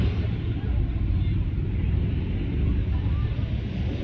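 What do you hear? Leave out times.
Small waves washing onto a sandy beach.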